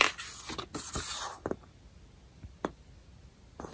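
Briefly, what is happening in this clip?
Paper pages of a CD lyrics booklet being turned and flipped by hand: short papery rustles.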